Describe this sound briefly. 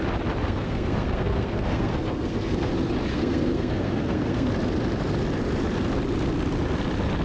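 Racing kart engine running hard, heard from a camera mounted on the kart. The engine note rises and falls with the throttle through the corners, with wind buffeting the microphone.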